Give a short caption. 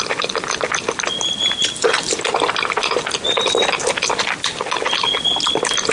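Close-miked eating sounds of a person chewing soft rice, dal, mashed potato and omelette: irregular wet chewing and clicking mouth noises, with soft squishes of fingers mixing the rice.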